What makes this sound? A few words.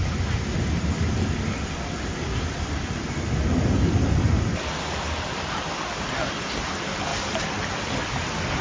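wind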